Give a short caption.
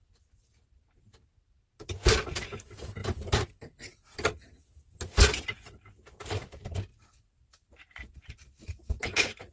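Weaving on an 8-shaft floor loom: wooden boat shuttles thrown and caught and the wooden beater knocking each weft pick into the cloth. Groups of knocks and clatter come with short quiet pauses between them, as the weaver alternates a lavender pattern shuttle with a white cotton tabby shuttle.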